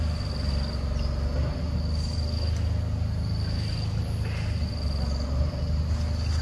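Insects trilling on one high steady note that breaks off and starts again several times, over a steady low rumble.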